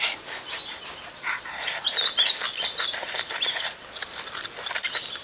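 Birds chirping outdoors, a few short chirps around the middle. Over them come scattered soft clicks and wet smacks of food being handled and eaten, with one sharp click past the halfway mark.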